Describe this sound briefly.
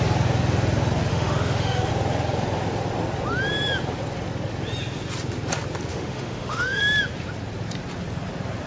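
A baby monkey giving short, high, arched whimpering calls, several times at irregular intervals.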